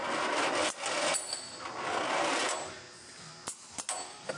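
Automatic tube load/unload feed system of a Duraturn 1530 lathe cycling: a rushing hiss lasting about three seconds, broken by sharp metallic clicks, then a few quick sharp clicks and clanks near the end.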